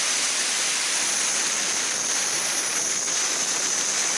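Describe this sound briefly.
Handheld electric cutter machine with a circular blade running and sawing lengthwise into a hardwood door-frame beam to cut its rebate: a steady hiss of cutting with a constant high motor whine.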